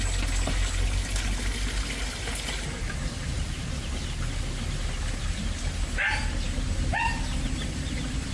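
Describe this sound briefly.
Steady trickling, running water.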